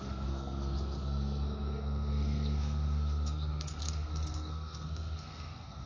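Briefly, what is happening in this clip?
A steady, high, thin insect drone in the background.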